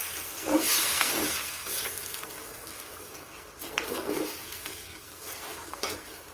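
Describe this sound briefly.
Chicken and vegetable stir-fry sizzling in a wok.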